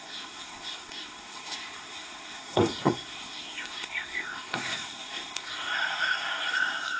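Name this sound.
pots and pans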